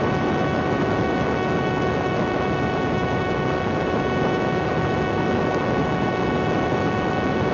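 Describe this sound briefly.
Parrot Disco fixed-wing drone's electric pusher motor and propeller running at a constant high throttle. A steady, unchanging whine sits over a heavy rush of wind noise as the drone holds high-speed flight.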